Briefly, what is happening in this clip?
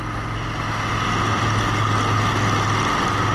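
Motorcycle engine running under way with a steady rush of wind noise.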